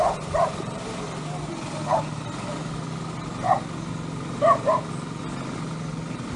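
A dog barking: six short, sharp barks, some in quick pairs, over a steady low hum.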